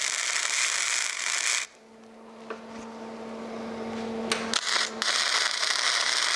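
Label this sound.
MIG welder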